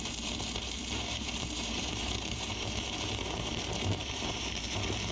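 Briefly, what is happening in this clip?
Stick welder arc crackling and sizzling steadily as a welding rod burns along a run on a bucket, over a low steady hum.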